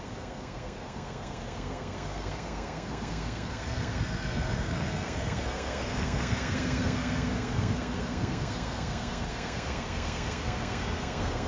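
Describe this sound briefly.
Irish Rail 22000 Class diesel multiple unit approaching slowly on street-side track.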